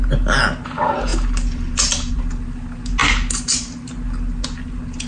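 Close-up eating sounds of a person eating blue crab: wet lip smacks, sucking and irregular sharp clicks, the loudest about three seconds in.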